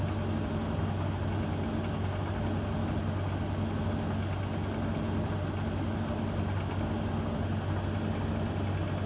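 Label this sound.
washer-dryer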